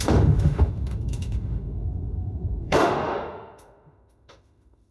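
Two handgun shots on an indoor range, about two and a half seconds apart, each with a ringing echo off the range walls. Fainter sharp clicks and knocks come between them.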